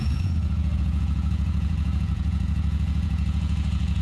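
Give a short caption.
Royal Enfield Super Meteor 650's parallel-twin engine idling steadily through its dual exhaust just after starting.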